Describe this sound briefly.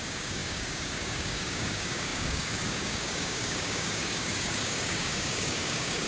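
Waterfall.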